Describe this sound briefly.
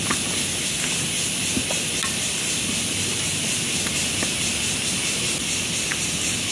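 Steady high-pitched hiss of a cicada chorus.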